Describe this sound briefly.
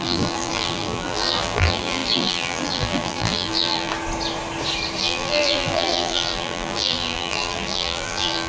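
Small birds chirping repeatedly in short, quick calls.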